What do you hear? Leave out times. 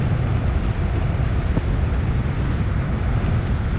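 Loud, steady wind buffeting on the microphone of a camera riding on a bicycle descending a highway at high speed.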